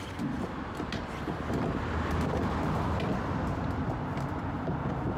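Scattered light knocks and clicks from handling, over a low steady rumble.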